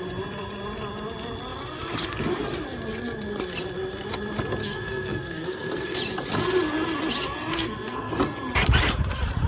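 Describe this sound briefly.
Electric drive motors and gearboxes of Traxxas TRX-4 RC rock crawlers whining, the pitch rising and falling with the throttle, with scattered knocks as the tyres and chassis bump over rocks.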